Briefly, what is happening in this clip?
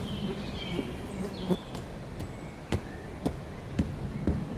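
Axe chopping wood.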